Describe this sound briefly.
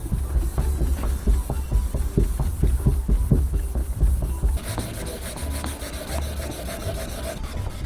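Hand sander fitted with fine 1500-grit waterproof sandpaper, rubbed back and forth over a wooden cutting board in quick strokes: a dense scratchy rasp.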